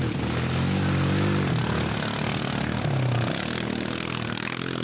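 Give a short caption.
Quad bike (ATV) engines revving hard through mud, the pitch rising and falling over and over.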